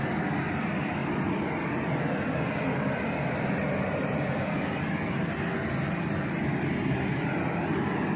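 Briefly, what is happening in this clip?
Garden flame-thrower torch burning at full flame.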